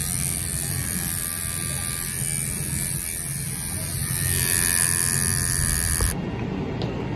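Tattoo machine buzzing steadily while putting the highlights into a hand tattoo, stopping abruptly about six seconds in.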